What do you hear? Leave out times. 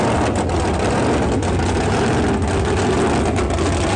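Supercharged 541-cubic-inch Hemi V8 running on an engine stand, loud and steady.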